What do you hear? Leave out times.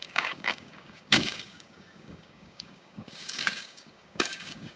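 Pieces of split firewood knocking against each other and onto the fire as they are laid on a campfire: a handful of sharp wooden knocks.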